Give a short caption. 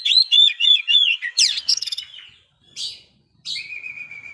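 Male Oriental magpie-robin singing loudly in about five bursts of rapid, varied, whistled and chattering phrases, separated by short pauses.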